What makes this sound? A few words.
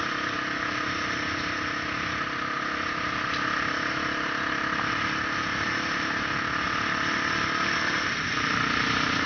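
vehicle engine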